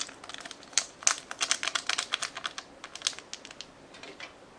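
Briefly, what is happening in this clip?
A small seasoning sachet of sansho pepper torn open and crinkled between the fingers.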